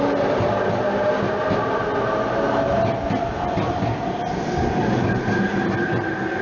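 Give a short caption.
Tobu 100 series Spacia limited-express electric train pulling out of the station, its motors whining in several tones that rise slowly as it gathers speed, over the clack of wheels on the rail joints.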